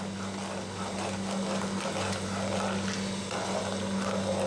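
A spatula stirring sugar through syrup in a ceramic-coated pan, with repeated gritty scraping strokes against the pan and a few light knocks, over a steady low hum.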